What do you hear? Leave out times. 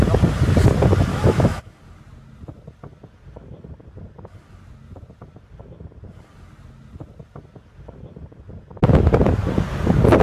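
Heavy wind buffeting on a phone microphone from a moving car, a loud low rumble.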